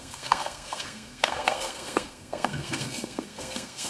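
Hands fitting and pressing the plastic lids onto a two-tier Monbento bento box, making a scatter of light clicks and taps.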